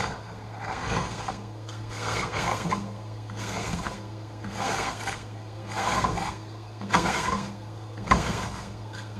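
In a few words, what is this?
rubbing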